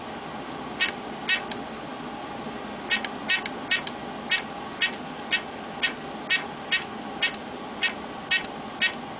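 Security keypad's beeper giving one short, high beep for each key press as a long access code is keyed in: about sixteen beeps, roughly two a second, with a pause of over a second after the first three.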